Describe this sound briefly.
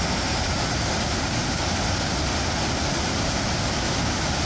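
Flood-swollen mountain stream rushing over boulders: a loud, steady roar of white water with no let-up.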